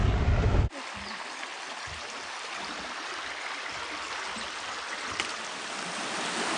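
Wind buffeting the microphone for about the first second, then, after an abrupt cut, a shallow forest creek running and burbling steadily over stones, growing a little louder near the end.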